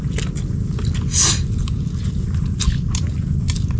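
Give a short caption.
Close-up eating sounds: people biting and chewing cooked fish.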